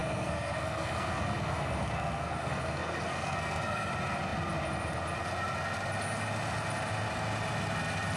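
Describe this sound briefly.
Tractor of over 150 hp pulling a FAE CH-45 strip tiller, its engine and the implement's rotor running steadily under load as it works the soil between cane rows. The pitch wavers slightly up and down.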